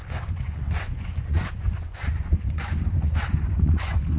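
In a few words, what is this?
footsteps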